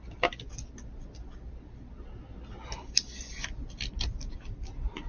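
Baseball trading cards being handled: faint scattered clicks and ticks, with a brief rustle about three seconds in.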